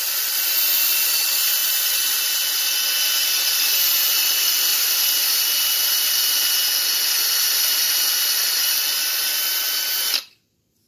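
Ryobi cordless drill running steadily with a 1/8-inch bit boring into the end of a half-inch wooden dowel. The motor's whine holds one pitch throughout, then cuts off abruptly near the end.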